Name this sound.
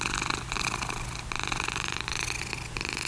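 cat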